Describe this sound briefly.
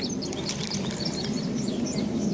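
Birds chirping and singing over a steady low outdoor rush.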